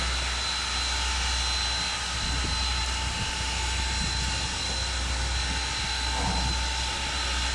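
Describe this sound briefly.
Norfolk & Western 4-8-0 steam locomotive No. 475 working slowly, first with a low pulsing rumble and faint hiss.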